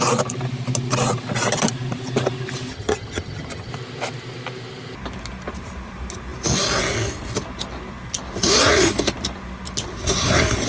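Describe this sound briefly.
Snap-off utility knife drawn along a steel ruler, slicing through the canvas seam allowance of a sewn pouch on a cutting mat: short scraping cutting strokes with scattered clicks and rattles as the metal ruler and fabric are handled.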